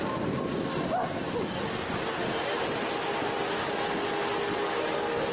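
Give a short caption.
Steady splashing of fountain jets, an even wash of water noise with a faint steady hum underneath.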